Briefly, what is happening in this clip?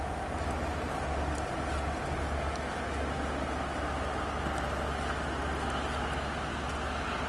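Steady outdoor background rumble and hiss, with faint voices in the background; no distinct hoof beats stand out.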